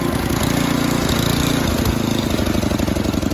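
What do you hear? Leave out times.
Tecumseh single-cylinder snowblower engine running and throttled down to idle.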